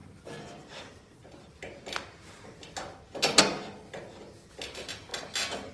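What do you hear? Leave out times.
Manual tile cutter (Cortag Master 125) at work on a porcelain tile.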